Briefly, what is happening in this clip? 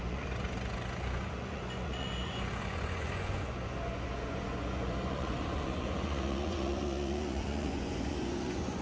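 JCB backhoe loader's diesel engine running steadily under load as its front bucket pushes soil.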